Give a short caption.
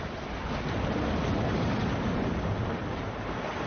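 Sea waves washing against the rocks, with wind buffeting the microphone.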